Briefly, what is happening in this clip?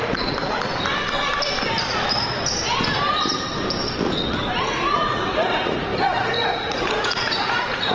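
Live basketball game in a gym: the ball bouncing on the hardwood court under a steady din of spectators' voices and shouts, echoing in the large hall.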